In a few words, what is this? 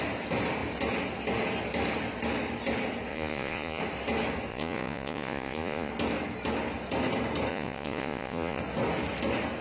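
drum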